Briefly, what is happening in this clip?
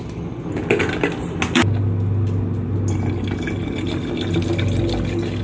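Liquid being poured and dribbled between plastic bottles, with sharp clicks and knocks of plastic caps, a spray-bottle top and bottles being handled.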